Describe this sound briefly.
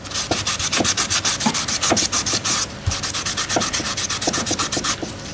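A cloth rubbing walnut leather dye into a strip of undyed leather in quick circular strokes.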